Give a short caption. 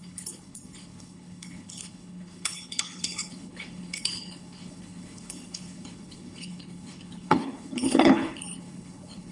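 Metal spoon clinking and scraping against a ceramic plate as salad is scooped up, in many short clicks, with some chewing.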